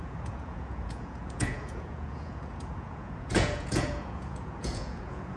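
A few sharp clicks and knocks of the Barton short-throw shifter and the plastic center-console parts around it being handled, loudest as a pair a little past halfway, over a low steady hum.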